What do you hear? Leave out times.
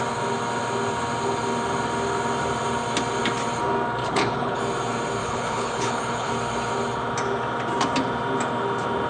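Cincinnati Milacron/Heald 273A internal grinder running under power, its electric motors and drives giving a steady hum with a high whine.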